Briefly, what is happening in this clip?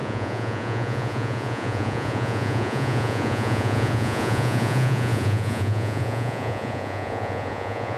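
A GE diesel-electric locomotive passing at full throttle.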